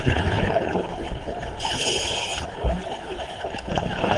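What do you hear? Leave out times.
Scuba diver breathing underwater through a regulator.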